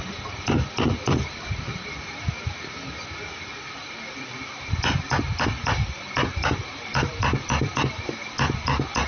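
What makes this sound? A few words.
hammer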